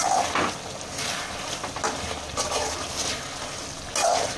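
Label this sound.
spatula stirring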